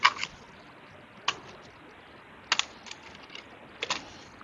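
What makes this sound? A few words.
laptop parts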